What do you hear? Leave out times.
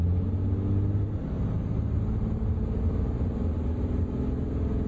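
Turbocharged six-cylinder Continental TSIO-550 engine of a Cessna 400 Corvallis, heard from inside the cockpit.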